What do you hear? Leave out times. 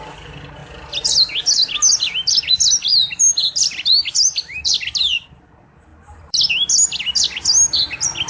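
White-rumped seedeater singing vigorously.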